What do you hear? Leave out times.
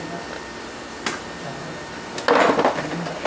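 Small hand tools tapping and clicking on a phone-repair workbench: several sharp taps.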